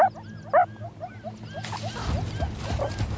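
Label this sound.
meerkat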